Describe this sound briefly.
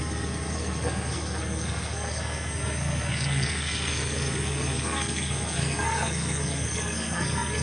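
Outdoor ambience: birds chirping and a rapid, evenly pulsing high chirp over a steady low rumble.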